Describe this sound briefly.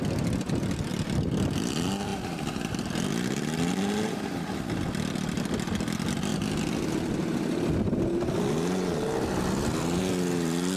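Kawasaki Ninja H2R's supercharged inline-four engine running loud at high revs.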